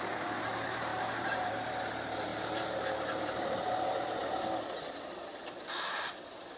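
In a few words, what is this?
vehicle engine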